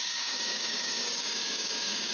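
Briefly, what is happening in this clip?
Rapid, repeated scraping or rubbing strokes, uneven in loudness, with a faint tone that dips and rises again and again.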